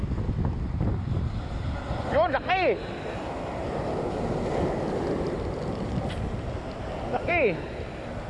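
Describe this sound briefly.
Sea surf breaking and washing over shoreline rocks, with wind buffeting the microphone.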